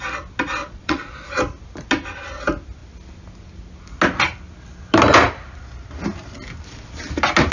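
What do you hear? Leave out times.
Chainsaw guide bar and loose saw chain being handled and set down on a plastic table: irregular clanks and knocks, with scraping and rubbing between them, as the bar is turned over.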